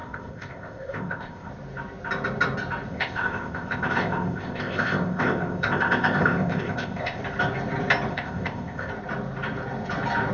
Rue de Mirepoix, Toulouse, France - metalic vibration 02
wind, scaffolding, metal moving structure
Captation : ZOOMh4n + AKG C411PP